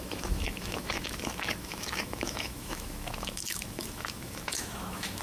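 A person chewing food with the mouth closed: irregular soft wet clicks and crunches, with a sharper crunch near the end.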